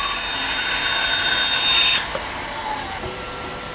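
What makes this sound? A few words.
band saw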